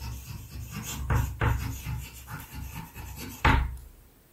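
Chalk scratching on a blackboard as a word is handwritten: a run of faint, short strokes, with one sharper tap near the end.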